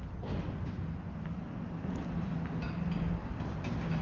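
Street ambience: a motor vehicle's engine hum, steady and growing slightly louder toward the end, with a few faint knocks of footsteps.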